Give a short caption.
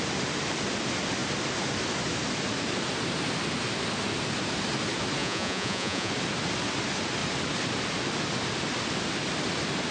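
Waterfall and river rapids: a steady, unbroken rush of falling and churning water.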